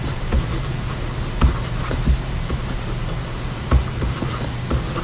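A low steady hum, with light scattered ticks and scratches of a stylus writing on a tablet.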